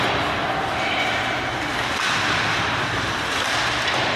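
Ice hockey play in an indoor rink: steady arena noise with two sharp knocks from puck and sticks echoing around the rink, the louder about two seconds in and another about a second and a half later.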